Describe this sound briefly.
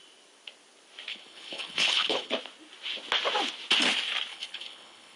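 Crumpled brown paper rustling and crunching in irregular bursts as a Mini Rex rabbit runs and hops over it, with a few soft knocks.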